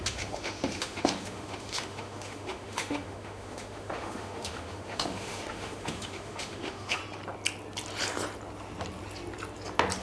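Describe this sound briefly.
Close-up eating sounds of chilli chicken legs and fried rice eaten by hand: wet chewing, smacking and biting, with fingers squishing rice on the plates.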